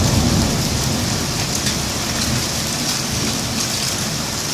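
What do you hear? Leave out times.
Steady heavy rain.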